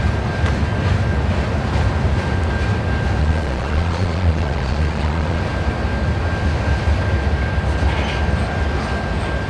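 Freight train of tank cars and autorack cars rolling past at a steady speed: a continuous low rumble of steel wheels on rail, with a thin steady high tone over it.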